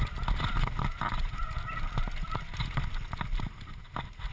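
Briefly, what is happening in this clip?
Mountain bike riding fast down a rough dirt singletrack: a steady low rumble of wind and trail, with constant clicking and clattering as the bike rattles over bumps.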